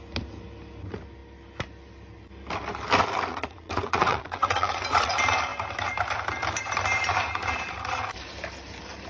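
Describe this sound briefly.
Small clear plastic pieces clinking and rattling in a metal bowl as they are handled.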